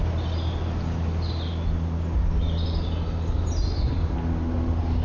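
Birds chirping in short calls, one a quick falling run, over a steady low hum.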